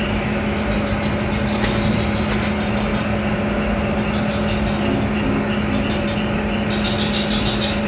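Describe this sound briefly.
A steady mechanical hum holding one low pitch without change.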